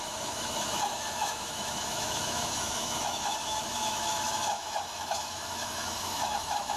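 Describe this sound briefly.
Bandsaw resawing a thick block of cherry with a half-inch, 4-teeth-per-inch Timber Wolf blade: a steady hissing cut over the running saw.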